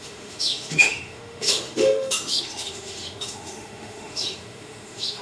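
Small birds chirping: a string of short, high calls at irregular intervals.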